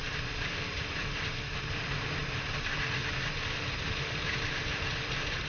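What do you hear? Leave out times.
Sport motorcycle engine running steadily at cruising speed under heavy wind noise on the microphone.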